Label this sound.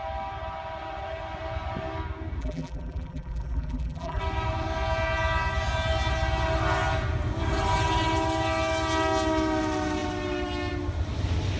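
freight train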